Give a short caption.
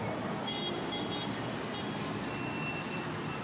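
Road traffic through a busy intersection: cars and motorcycles passing in a steady mix of engine and tyre noise.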